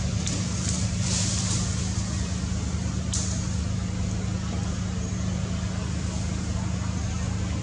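A steady low mechanical hum, with a few short high hissy rustles: about half a second in, around a second and a half, a little past three seconds, and near the end.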